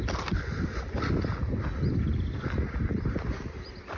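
Footsteps crunching on loose gravel and rubble, an uneven step about every half to one second.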